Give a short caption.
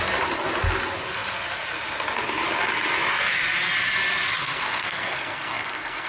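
N gauge model trains running on the layout: a small electric motor whirring, with fast, fine clicking from wheels on the track.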